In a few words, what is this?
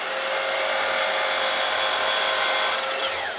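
miter saw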